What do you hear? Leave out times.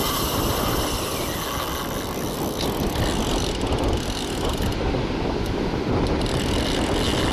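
Strong wind buffeting the microphone over the steady wash of surf breaking on a sandy beach.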